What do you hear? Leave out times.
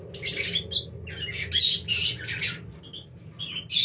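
A flock of Fischer's lovebirds calling: shrill chirps and squawks in irregular clusters, with quieter gaps between.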